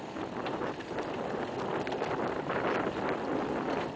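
Wind buffeting the camera's microphone, with footsteps on brick paving ticking faintly through it.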